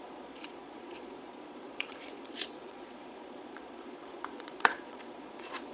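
Light plastic clicks and taps as a clear plastic cake case is handled and set down, about half a dozen, the sharpest about four and a half seconds in, over a steady background hiss.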